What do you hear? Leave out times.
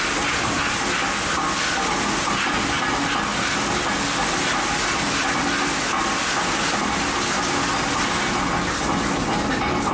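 Water spraying under pressure from a simulated pipe leak inside a glass booth, a steady hiss, while the leak is being shut off at a hand valve.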